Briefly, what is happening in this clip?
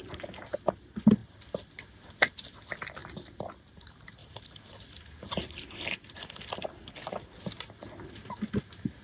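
Black poodle chewing pieces of shrimp and vegetable, a close string of wet crunches and sharp clicks of its teeth.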